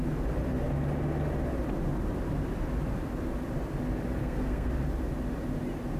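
Steady engine and road noise heard inside the cabin of a moving car: a low rumble with a faint engine hum.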